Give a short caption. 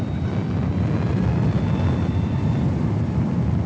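Zero SR/F electric motorcycle on the move: a faint electric motor whine that glides down and up in pitch with road speed, over a steady rumble of tyres and wind.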